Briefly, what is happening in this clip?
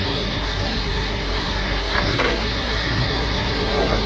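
Engine of a propane-fuelled Clark forklift running steadily as it is pulled out of soft sand on a kinetic recovery rope.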